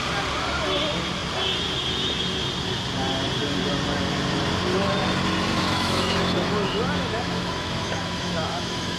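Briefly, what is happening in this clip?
Road traffic passing on the street: a steady engine hum with several vehicles going by one after another, each swelling and fading.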